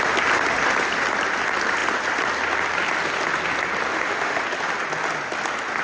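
Crowd applauding: many people clapping, loud at first and gradually dying down.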